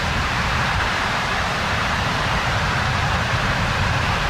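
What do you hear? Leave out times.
Waterfall: a steady, even rush of falling water with a low rumble underneath.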